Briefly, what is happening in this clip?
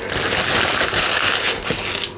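Clear plastic shrink-wrap crinkling and tearing as it is peeled off a cardboard box and crumpled into a ball.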